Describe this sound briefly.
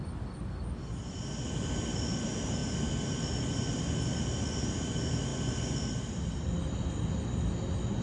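Crickets singing.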